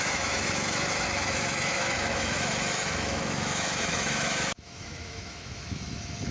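An engine runs steadily and loudly close by. The sound cuts off abruptly about four and a half seconds in, leaving quieter outdoor noise with a few low knocks.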